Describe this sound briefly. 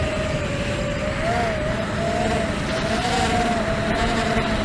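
Brushless motors and propellers of a ZMR quadcopter whining in flight, heard through the onboard camera's microphone with wind hiss.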